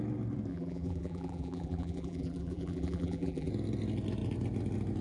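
Ford Mustang Boss 302 race car's V8 running steadily at low revs, a loud, dense low pulsing that grows slightly louder near the end.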